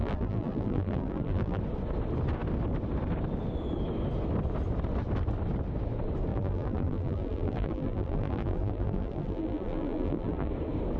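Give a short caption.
Metre-gauge train running along the track: a steady, loud rumble of wheels on rail with scattered clicks, and wind on the microphone.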